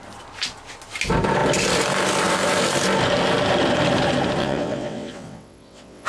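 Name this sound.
drill press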